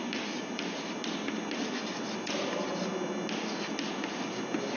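Chalk writing on a blackboard: irregular sharp taps and light scratching as letters are written, a few strokes a second.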